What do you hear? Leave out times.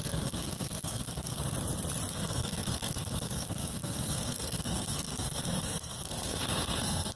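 A heap of dry hay burning with dense, continuous crackling and popping.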